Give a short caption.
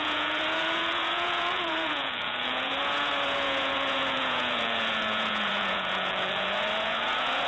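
Racing superbike engine heard onboard at speed, its note falling and rising with throttle and gear changes through the corners, over a steady rush of noise.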